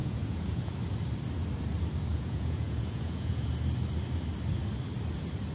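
Outdoor ambience: a steady low rumble, with a faint, steady, high insect trill from crickets behind it.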